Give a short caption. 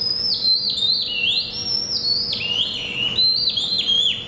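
Quick, high whistled chirps in swooping up-and-down phrases, like birdsong.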